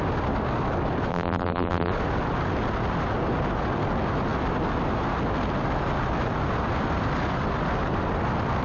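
Steady wind noise buffeting the microphone of a handlebar-mounted action camera as a road bike descends at speed.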